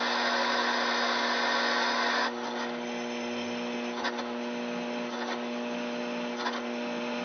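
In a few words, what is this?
electric drill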